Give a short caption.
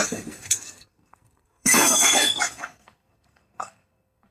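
Handfuls of small steel scrap (bolts, nuts, rods and fittings) tossed and dumped together.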